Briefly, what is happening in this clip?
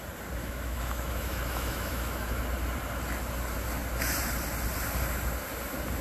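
Ocean surf breaking and washing, under a heavy low rumble of wind buffeting the microphone.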